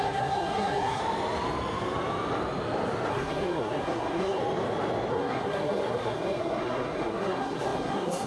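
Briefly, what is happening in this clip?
R160 subway train with Siemens propulsion pulling out of the station: the traction motors give a steady tone.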